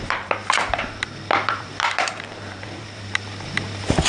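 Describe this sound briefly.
An empty plastic drink bottle crackling and crunching in irregular bursts as a small dog bites and chews it.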